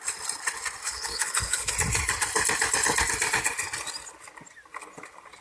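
Rope running over the wooden pulley of a deep draw-well, a rapid rattling clicking that grows louder toward the middle and fades out about four seconds in.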